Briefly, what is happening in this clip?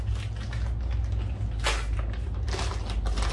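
Small steel hardware, bolts, washers and nuts, being handled and clinking together.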